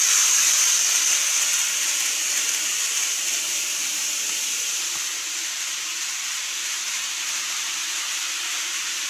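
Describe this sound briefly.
N-gauge model train running on its track, a steady high rushing hiss from the wheels and motor.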